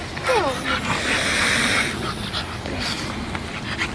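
A pug makes a short whine that falls in pitch about half a second in, then snuffles breathily for about a second.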